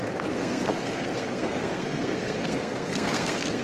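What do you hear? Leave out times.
Swift, turbulent river water rushing steadily, with a few brief sharp clicks.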